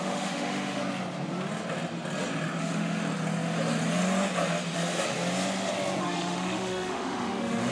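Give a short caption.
Autograss race car engines revving hard on a dirt track, rising and falling in pitch as the cars brake and accelerate through the bends.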